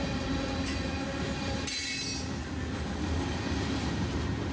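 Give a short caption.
Freight train of covered hopper cars rolling past close by.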